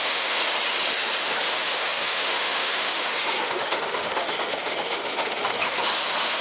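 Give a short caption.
A tractor-drawn self-loading potato harvester running, with its chain conveyors and elevator making a steady mechanical clatter.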